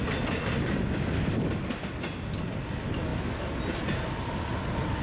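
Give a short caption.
Double-stack intermodal freight train's well cars rolling past close by.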